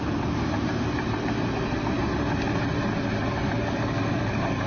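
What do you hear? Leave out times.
Crawler dozer's diesel engine running steadily under load as it pushes dirt and rock down a slope.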